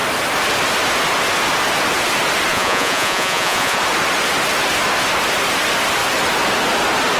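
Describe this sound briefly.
Loud, steady roar of jet engines on an aircraft carrier's flight deck.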